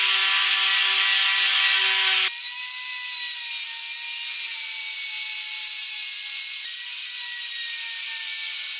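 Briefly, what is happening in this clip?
Handheld rotary tool with a sanding drum spinning up and running at a steady high whine as it grinds rust off an iron bar clamped in a vise.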